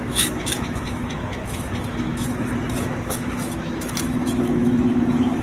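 Distant Mi-8 helicopter droning steadily, growing somewhat louder about four seconds in. A few faint clicks come near the start.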